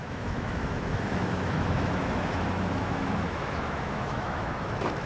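Steady low outdoor rumble of traffic and wind on the microphone, with a sharp click near the end as the car's door latch is opened.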